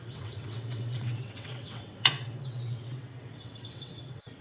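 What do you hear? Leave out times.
Steel spoon stirring a chaat mixture of chopped onion, tomato and fried savoury mix in a stainless steel bowl.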